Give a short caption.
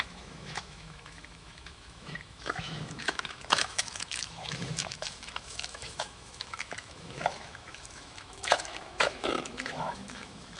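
Giant panda chewing a steamed cornbread (wotou) close up.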